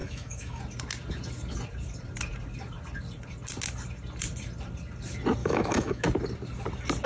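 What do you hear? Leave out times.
Plastic fidget toys clicking and clattering against each other and the sides of a plastic storage bin as hands pick them up and sort them. The sound comes in several short bursts of sharp clicks separated by quieter pauses.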